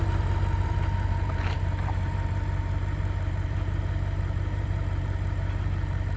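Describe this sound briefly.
Audi RS5's 4.2-litre naturally aspirated V8 idling steadily.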